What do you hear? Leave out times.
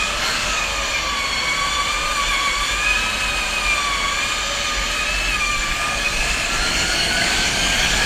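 Electric go-kart motor whining, its several-toned pitch rising and falling with the kart's speed through straights and corners, over a steady low rumble of tyres and wind.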